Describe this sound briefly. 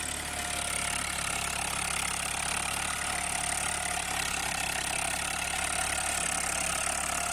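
Eicher 380 tractor's diesel engine running steadily under load as it drives a rotavator through a flooded paddy field.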